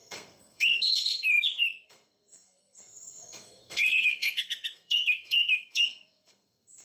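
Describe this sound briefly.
Caged orange-headed thrush singing.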